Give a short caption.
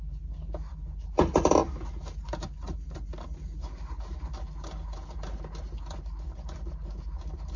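Scattered metallic clicks and clinks of shifter cable ends, linkage and tools being handled.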